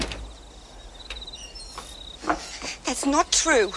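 Crickets chirping in short, high trills, with a few knocks right at the start.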